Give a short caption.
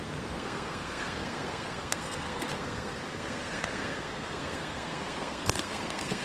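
Steady rushing of a rocky mountain stream, with a few faint scattered footsteps on the leaf-covered trail.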